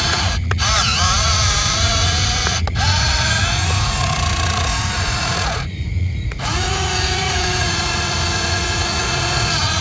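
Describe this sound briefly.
Small electric motor on a homemade toy tractor whining through its belt drive, its pitch wavering and sagging as the blade pushes dirt. It cuts out briefly a few times.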